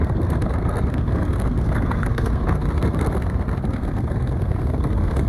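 Steady wind rumble buffeting the microphone, mixed with tyre and road noise from a car driving along.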